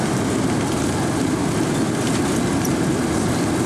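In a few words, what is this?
airliner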